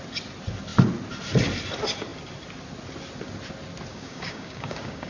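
Four-week-old Australian Labradoodle puppies' claws scratching and scrabbling against a wooden step and pen wall, with a few soft knocks. The loudest come about one and one and a half seconds in.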